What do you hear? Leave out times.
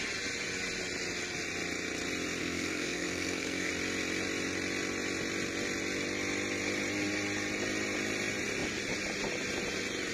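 Small grass-cutter engine fitted to a bicycle, running loud and steady while the bike is ridden.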